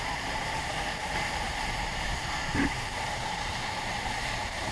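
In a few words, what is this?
waterfall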